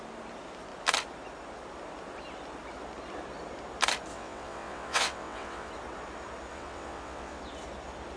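Three sharp single-lens reflex camera shutter clicks, the last two about a second apart, over the faint low rumble of a diesel locomotive hauling tank wagons as the freight train approaches.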